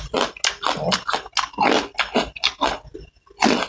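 Raw whole small red onions being bitten and chewed fast, a quick run of crisp wet crunches with a brief pause a little after three seconds in.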